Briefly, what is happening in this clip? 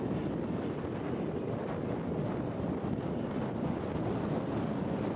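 Engines of a Skymaster A-10 radio-controlled model jet.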